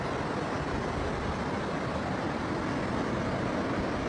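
Floodwater torrenting down a street: a loud, steady rush of churning water.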